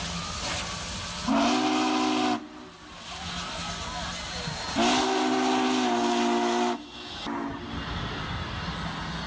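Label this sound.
steam locomotive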